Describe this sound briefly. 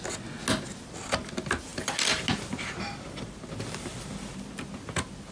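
Plastic pry tool and fingers working the display off an iPhone 6s: scraping and many sharp clicks.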